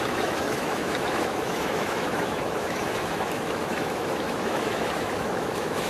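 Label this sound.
water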